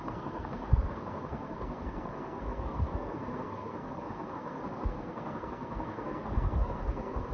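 Steady low background hum of room tone, with a few faint low knocks scattered through it.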